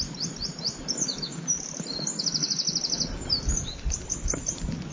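Songbird singing: a run of quick, high whistled notes, a fast trill about two seconds in, then more notes, over the low steady rush of river water.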